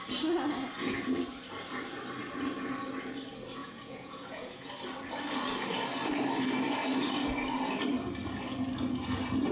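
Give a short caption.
Toilet flushing.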